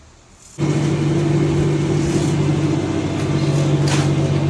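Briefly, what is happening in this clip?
Chairlift station machinery humming.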